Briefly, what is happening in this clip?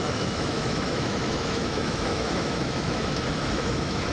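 New York City subway J train running at speed along the elevated steel structure, heard from inside the front car: a loud, steady rumble of wheels on rail with a few faint steady high tones above it.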